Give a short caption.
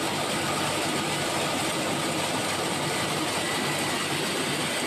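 Ice cream roll machine's R32 refrigeration unit running: the compressor and condenser fan give a steady mechanical running noise with a faint thin whine, as the steel pan freezes over.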